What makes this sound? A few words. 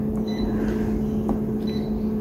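photocopier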